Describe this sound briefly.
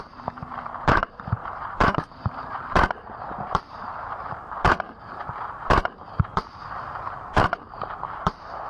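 Suppressed semi-automatic rifle fire from a 6.8 SPC LWRC Razorback II with a Bowers Vers 30T suppressor.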